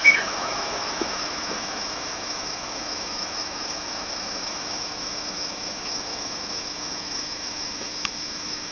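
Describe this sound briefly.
Steady high-pitched drone of insects.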